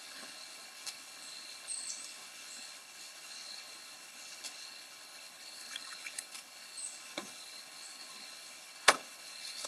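A few light clicks and taps from handling a can of evaporated milk and utensils over a metal mixing bowl, with one sharp knock about nine seconds in. A steady high insect drone runs underneath.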